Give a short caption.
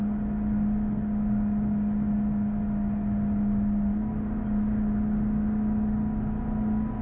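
JCB Fastrac 4220 tractor driving steadily while plowing snow, heard from inside the cab: a steady drone with a strong low hum and fainter whining tones that drift slightly up in pitch.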